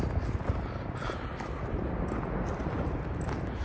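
Footsteps on loose dirt and gravel, walking downhill, over a steady low rumble.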